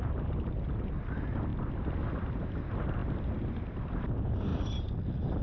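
Wind buffeting the microphone with water washing around a kayak on choppy open sea, a steady low rush. About four and a half seconds in, a brief high-pitched squeal.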